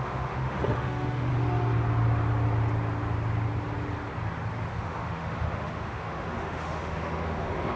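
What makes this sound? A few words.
engine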